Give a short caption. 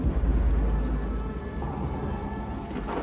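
Heavy rain falling on wet ground.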